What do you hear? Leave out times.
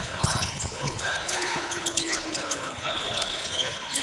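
Indoor volleyball play: players shouting and calling to each other throughout, with sharp slaps of the ball being hit and bouncing.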